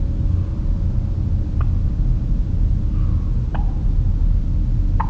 Downe, NJ, USA - wild turkey scuffle
I'm not sure of what happens to the wild turkey at the conclusion of this recording. A barred owl hoots from a nearby tree shortly before the obvious scuffle.